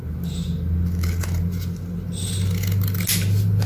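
Scissors snipping thin grey cardboard in short cuts, with one sharp click of the blades about three seconds in.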